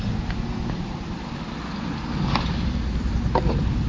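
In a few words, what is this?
engine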